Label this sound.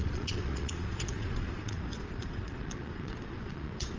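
toy car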